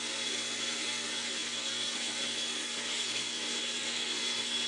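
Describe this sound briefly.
Angle grinder running steadily while a painted steel tube is pressed and turned against its abrasive wheel, grinding the paint down to bare metal.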